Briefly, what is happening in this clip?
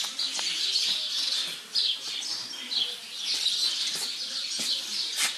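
Many small birds chirping and twittering together, a dense, unbroken run of short high calls.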